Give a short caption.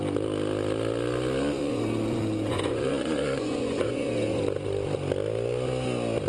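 Kawasaki KLX125 dirt bike's single-cylinder four-stroke engine running under way.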